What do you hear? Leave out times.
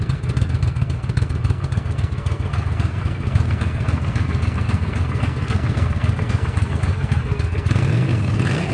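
A 2009 Honda Shadow Spirit 750's liquid-cooled V-twin idles steadily through its chrome staggered pipes.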